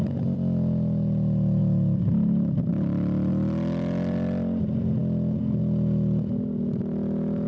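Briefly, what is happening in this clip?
Yamaha VMAX 1700's V4 engine running under way, its pitch climbing and dropping back again and again as the rider accelerates, shifts and eases off.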